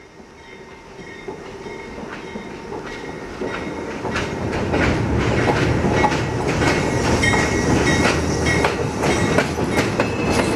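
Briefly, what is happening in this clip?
Budd RDC rail diesel car rolling past at track level, its wheels clacking over the rail joints along with the running of its Detroit Diesel 110 engine.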